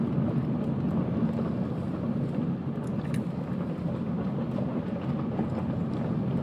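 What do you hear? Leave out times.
Car tyres rolling over a gravel road, a steady crunching rumble with scattered small clicks of stones, heard from inside the car.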